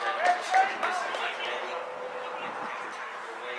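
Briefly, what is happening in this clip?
Footballers shouting short calls to each other on the pitch, on and off throughout, with a few sharp knocks among them.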